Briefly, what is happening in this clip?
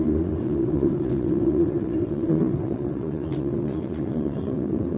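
A passenger train running at speed, heard from inside the carriage: a steady low rumble of wheels on rail with a steady hum.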